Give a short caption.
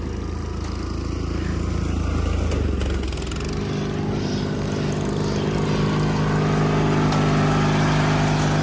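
Huskee riding lawn mower's engine running.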